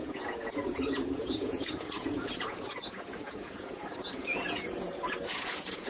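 Masking tape being pulled off the roll and pressed onto a motorcycle engine's alloy casing: crackling and rustling with scattered small clicks, and a longer stretch of tape peeling off the roll about four and a half seconds in.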